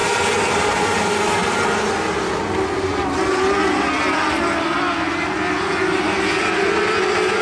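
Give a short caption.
A pack of 600 micro sprint cars with 600cc motorcycle engines circling the dirt oval together.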